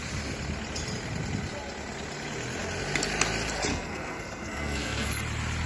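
Low engine rumble of road traffic, swelling about halfway through as a car drives past close by.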